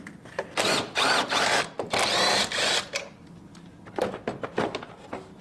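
Cordless power driver running in two short bursts of about a second each, then a few light clunks.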